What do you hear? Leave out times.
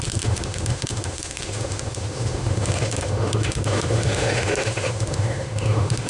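Wood fire crackling: many scattered sharp pops and snaps over a steady low rumble, with birds calling faintly in the background.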